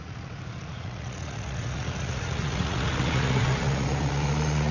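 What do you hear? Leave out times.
Mahindra 575 DI tractor's four-cylinder diesel engine running as it pulls a trolley loaded with soil.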